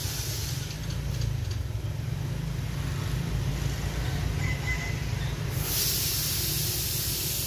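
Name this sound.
air hose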